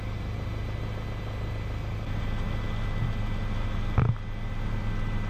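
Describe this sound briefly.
Steady drone of a helicopter's rotor and engine heard from inside the cabin, with a thin steady high whine above the low hum.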